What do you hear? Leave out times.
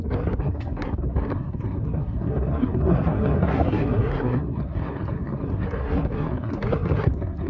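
Strong wind gusting across the microphone.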